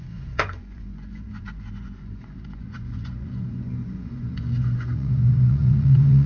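A low, steady engine hum that swells louder over the last couple of seconds, with one sharp click about half a second in and a few faint light taps.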